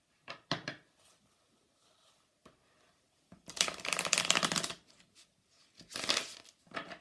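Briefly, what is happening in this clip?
A deck of tarot cards being shuffled by hand: a few soft taps and clicks of cards.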